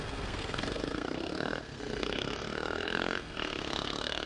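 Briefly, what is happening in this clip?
Motorcycle engine running at low speed as the bike filters through slow city traffic, with road and wind noise throughout.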